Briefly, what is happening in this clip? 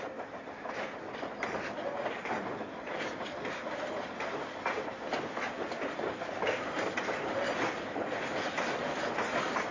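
Steam-hauled coal train approaching on the mine railway: a China Railways JS-class steam locomotive working with a fast even beat, and the wheels of its dump wagons clicking over the rails.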